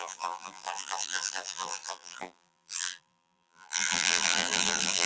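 Hand file scraping along the edge of a steel knife blade in back-and-forth strokes, about three a second. It breaks off for about a second and a half midway, then comes back as a denser, steadier scraping.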